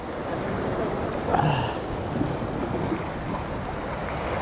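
Small waves washing over a rocky shoreline, with wind buffeting the microphone as a steady rushing noise.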